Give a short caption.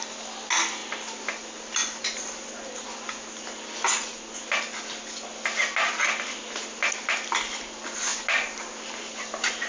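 Hand kneading a stiff rice-flour and jaggery dough in a stainless steel bowl: irregular clinks and knocks of hand and dough against the steel, over a faint steady hum.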